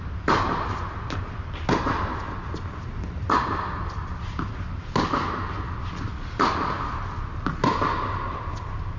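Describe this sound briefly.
A tennis rally.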